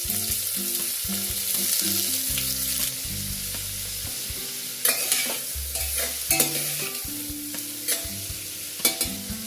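Chopped onions sizzling as they fry in hot mustard oil in a steel pressure cooker, stirred with a metal ladle, with a few sharp clinks of the ladle against the pot about five, six and a half and nine seconds in.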